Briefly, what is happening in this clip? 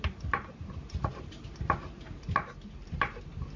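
Chef's knife cutting bok choy on a wooden cutting board.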